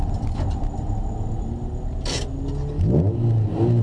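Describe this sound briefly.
Honda Integra Type R's 1.8-litre VTEC four-cylinder heard from inside the cabin. The revs are held up and bob unevenly, climb to a peak and fall back to a steady idle rumble.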